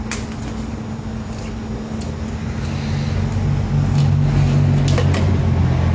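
Sharp plastic clicks of a plastic quart bottle of motor oil being handled and its screw cap twisted off. A low rumble swells through the second half and is the loudest sound.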